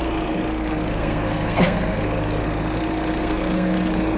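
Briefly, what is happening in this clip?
Mini excavator's diesel engine running steadily under load as the machine levers itself up on its boom and blade, its pitch holding nearly constant with slight wobbles.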